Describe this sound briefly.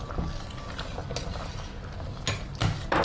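A metal ladle clinking and scraping against a stainless steel pot of soup as it is stirred: several scattered clinks.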